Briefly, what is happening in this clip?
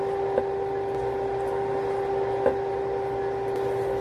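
Steady electric hum of an induction cooktop heating a frying pan.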